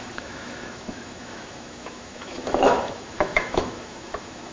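Small wooden blocks knocking and clicking against a wooden router-table jig as they are set in place: a short cluster of knocks about three seconds in, then a few sharp single taps.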